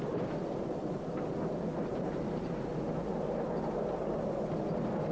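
Steady rumble of a moving railway carriage.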